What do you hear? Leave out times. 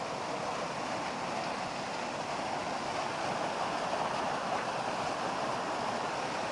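Small waterfall cascading down a rocky gully.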